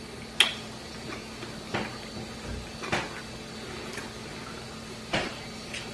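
A few sharp clicks and taps, spaced a second or two apart, over a steady low hum.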